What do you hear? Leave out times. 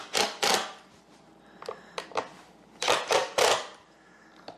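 DeWalt cordless driver run in about a dozen short trigger bursts, clattering as it drives bolts through a boat-seat pedestal base into T-nuts in a carpeted plywood board.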